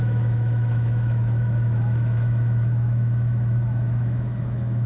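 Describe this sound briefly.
Shantui bulldozer's diesel engine running steadily while it pushes sand: a loud, constant low hum with fainter steady tones above it.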